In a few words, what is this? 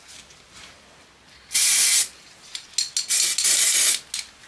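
spray can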